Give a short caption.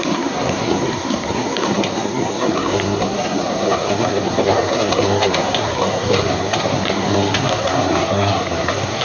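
Model railway goods train running along the track: a steady low motor hum with many small irregular clicks from the wheels crossing rail joints.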